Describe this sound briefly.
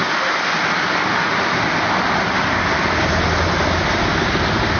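Steady road-traffic noise with a low engine hum running under it.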